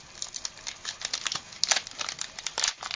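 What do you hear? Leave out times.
Thick plastic trading-card booster pack crinkling and tearing as it is pulled open by hand.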